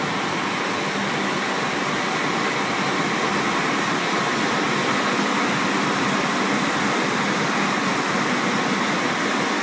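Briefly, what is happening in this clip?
Rollover automatic car wash machine running, a steady, loud rushing noise that holds at an even level throughout.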